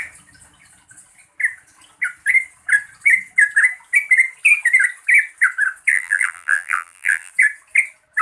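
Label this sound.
bulbul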